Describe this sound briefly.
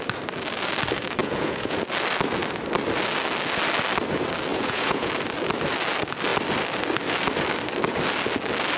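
Fireworks going off: aerial shells bursting, heard as a dense, unbroken run of bangs and pops.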